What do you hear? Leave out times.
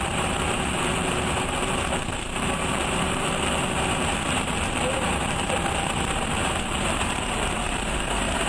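Steady engine and road noise heard from inside a moving Nova Bus RTS city bus, with a faint whine for part of the ride.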